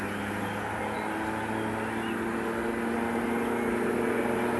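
Airbus A320neo's CFM LEAP-1A turbofan engines spooling up at the start of the takeoff roll: a steady whine of several tones that climb in pitch and grow louder from about a second in.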